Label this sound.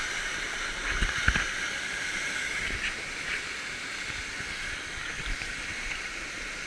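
waterfall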